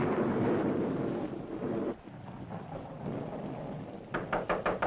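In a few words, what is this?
thunder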